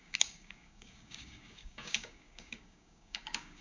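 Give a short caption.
Scattered light, irregular clicks and taps of metal on metal as a U-joint retaining clip is pressed into its groove in the driveshaft yoke and the joint is handled.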